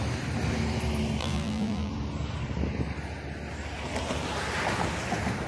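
Wind noise on the microphone, with road traffic humming in the background.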